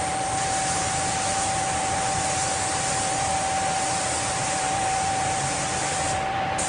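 Gravity-feed paint spray gun spraying compressed air and paint in a steady hiss, with a steady whistle running under it. The hiss briefly thins about six and a half seconds in.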